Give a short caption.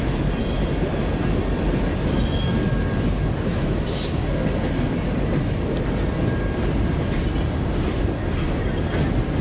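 Herzog ballast hopper cars rolling past on steel wheels: a steady wheel-on-rail rumble with clicking over rail joints and thin, high wheel squeals now and then.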